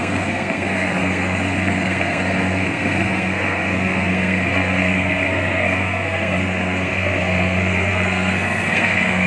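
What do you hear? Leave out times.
Kubota rice combine harvester running steadily while harvesting: a constant engine drone with a high whine from the cutting and threshing machinery over it.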